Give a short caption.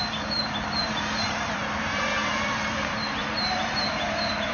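Parrot Rolling Spider minidrone's four small electric propellers whining in flight.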